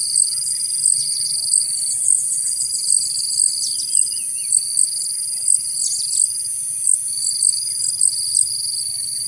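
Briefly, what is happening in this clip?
Insect chorus, crickets or cicadas.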